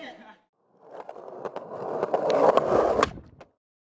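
Skateboard wheels rolling on pavement, growing louder, with a run of sharp clicks, then cutting off suddenly near the end.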